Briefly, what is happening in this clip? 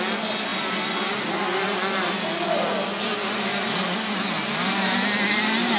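Several 125cc motocross bike engines racing past, their pitch rising and falling as the riders work the throttle and shift through corners.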